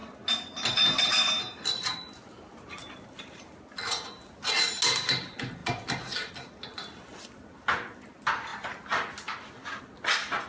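Galvanized steel chain-link fence pipe and fittings clanking and clinking as the kennel framework is assembled. The sharp metal knocks come irregularly, the loudest just after the start and about five seconds in, and some leave a brief high ring.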